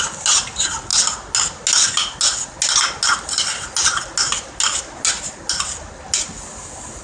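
A spoon clinking and scraping against a small bowl as cream is scooped out into a pot of gravy. The taps come quickly and irregularly, several a second, and thin out near the end.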